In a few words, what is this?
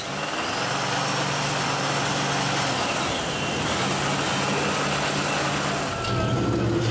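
car engine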